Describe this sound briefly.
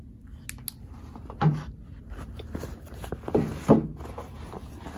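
Close handling of a canvas and leather handbag: the fabric rustles and rubs as it is turned and gathered in the hands.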